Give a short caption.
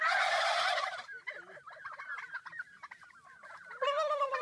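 A flock of domestic turkeys gobbling in chorus. First comes a run of short rattling gobbles.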